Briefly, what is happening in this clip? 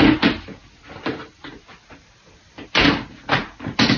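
A string of knocks and thuds off camera, like doors being opened and shut and things being handled.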